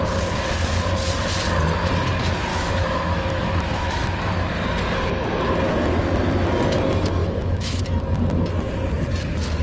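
Bobcat compact track loader's diesel engine running close by at a steady speed, a low hum with a steady whine above it and a few brief gravelly scrapes.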